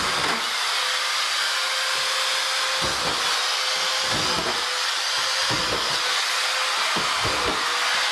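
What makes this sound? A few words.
screw gun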